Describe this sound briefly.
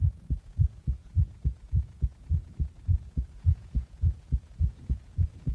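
A human heartbeat recorded close up: low, rapid thumps in an even rhythm, from a heart racing after a Monster energy drink taken in the bath.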